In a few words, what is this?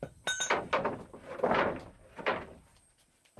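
hammer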